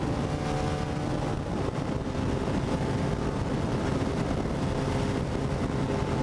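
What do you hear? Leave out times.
BMW F800GS parallel-twin engine running at a steady highway cruise, its note holding even with slight shifts in pitch a few times, under a constant rush of wind.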